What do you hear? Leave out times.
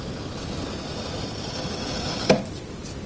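Soft handling of a paper sheet on a wooden bench.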